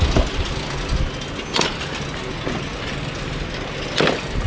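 Steady low rumble of wind and road noise while riding across a bridge, with two sharp clicks, about two seconds and four seconds in.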